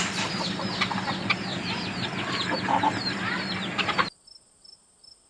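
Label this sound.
chicken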